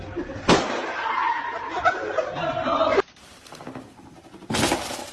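A balloon being blown up by mouth bursts with a single sharp bang about a second in, followed by people's voices. The sound drops away abruptly about three seconds in, and a loud half-second of noise comes near the end.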